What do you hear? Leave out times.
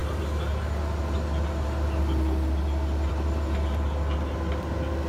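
Engine running steadily at a constant speed, a loud, even low hum heard from inside the cab of the machine.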